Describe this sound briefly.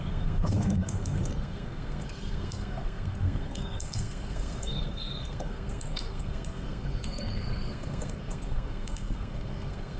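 Sparse computer mouse clicks, irregularly spaced and faint, over a low steady room hum.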